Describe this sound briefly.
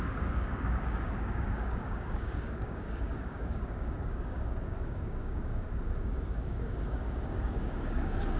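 Road traffic at a city intersection: a steady hum of traffic.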